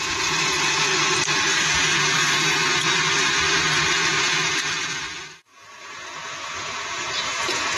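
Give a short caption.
Steady hiss of background noise in several short clips that cut in and out.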